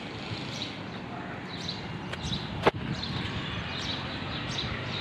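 Outdoor street ambience: a steady background hiss with short high chirps repeating every half second or so, and one sharp knock about three seconds in.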